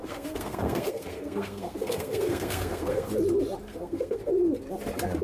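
Tippler pigeons cooing, several birds' coos repeating and overlapping, with a couple of knocks.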